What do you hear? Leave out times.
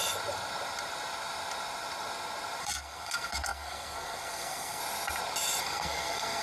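Underwater sound through a camera housing.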